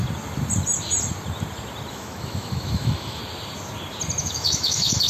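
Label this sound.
songbird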